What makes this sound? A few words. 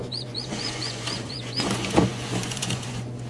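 chick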